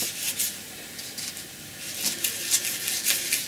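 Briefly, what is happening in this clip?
Flat paintbrush brushing paint across thick paper in quick repeated back-and-forth strokes, a soft dry scratching.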